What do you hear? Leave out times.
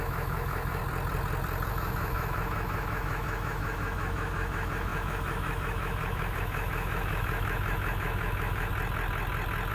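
Ford 7.3 L Powerstroke turbo-diesel V8 of a 1996 F-250 idling steadily with an even, rapid rhythm.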